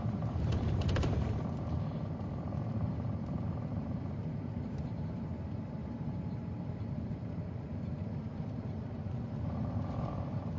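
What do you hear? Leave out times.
Caterpillar C13 diesel of an MCI D4500CL coach, heard from on board.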